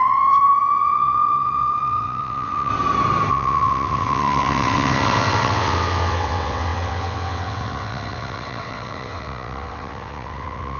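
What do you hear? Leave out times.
Fire engine siren wailing.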